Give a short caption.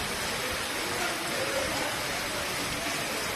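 Heavy rain falling steadily.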